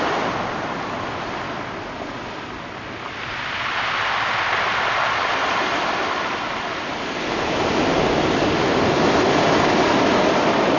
加灣, Xincheng Township - the waves
sound of the waves
Zoom H2n MS+XY +Sptial Audio
Hualien County, Taiwan, 19 July 2016